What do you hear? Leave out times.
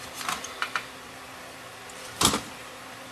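Scattered clicks and knocks of a circuit board and pliers being handled on a workbench during desoldering, about half a dozen.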